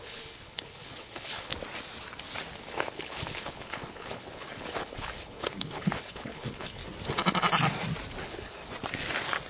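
A goat bleats once, loudly, about seven seconds in, amid scattered short clicks and rustles.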